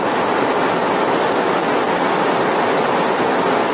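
Hairdressing scissors snipping into hair in light, quick snips, about three or four a second, over a steady faint hiss.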